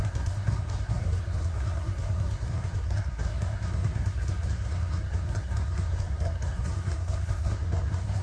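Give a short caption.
Harley-Davidson Road Glide Special's 131-cubic-inch V-twin idling steadily.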